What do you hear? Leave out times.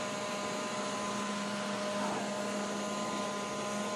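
Ryobi leaf blower running steadily: a constant rush of air over a steady motor whine.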